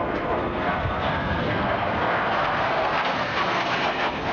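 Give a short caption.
Jet noise from a Grumman F-14A Tomcat's twin TF30 turbofan engines as it makes a fast, low pass.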